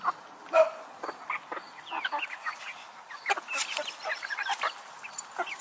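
Several chickens clucking and chirping in short, scattered calls, with one louder call about a second in.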